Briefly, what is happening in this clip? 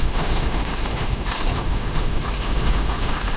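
Hot marinade poured from a saucepan in a thin, steady stream into a three-litre glass jar packed with cabbage and pepper, trickling and splashing unevenly onto the vegetables.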